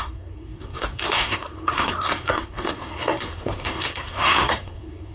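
Stiff clear plastic blister packaging of a wireless mouse crackling and clicking as it is handled and pried open. There are scattered sharp clicks, the loudest a little over a second in.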